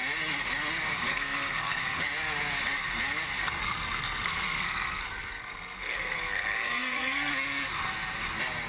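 Honda CR250 two-stroke motocross bike being ridden hard, heard from the rider's helmet camera. The engine revs repeatedly rise and fall through the gears, ease off about five and a half seconds in for the bend, then climb again.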